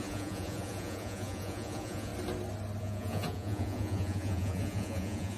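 V-C3 scrap copper wire stripping machine running with a steady electric-motor hum while a thin wire is fed between its bladed rollers to be stripped. A couple of short clicks come near the middle.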